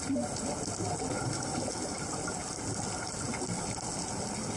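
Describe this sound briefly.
Underwater ambience on a diver's camera: a steady hiss.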